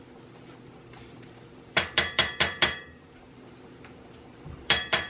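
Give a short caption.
A spatula knocking against a cast iron skillet during stirring.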